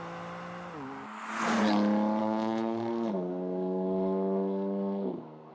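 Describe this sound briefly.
BMW M4's twin-turbo inline-six accelerating hard through the gears.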